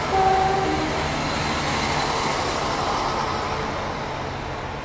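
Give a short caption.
Class 171 Turbostar diesel multiple unit running past: a steady hum from its underfloor diesel engines as it approaches.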